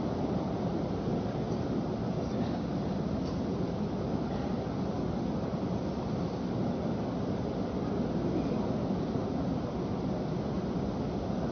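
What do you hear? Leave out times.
Steady low background noise of a large indoor sports hall, with no distinct events.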